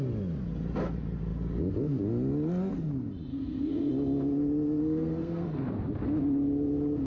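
Sport motorcycle engine heard from the bike itself, revving up and easing off several times in city traffic, its note holding steady for a couple of seconds in the middle of the stretch.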